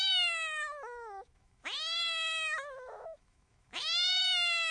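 Domestic cat meowing: three long, drawn-out meows about two seconds apart, each swooping up sharply at the start, holding, and dropping in pitch at the end.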